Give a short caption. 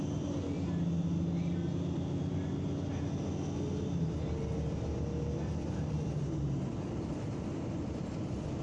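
NABI 45C-LFW city bus under way, heard from inside the cabin.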